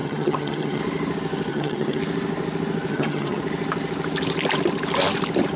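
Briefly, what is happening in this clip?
A motor running with a steady low drone.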